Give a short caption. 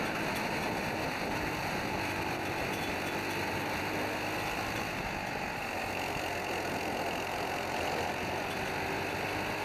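Onboard sound of a racing kart's single-cylinder four-stroke Briggs & Stratton World Formula engine under full throttle.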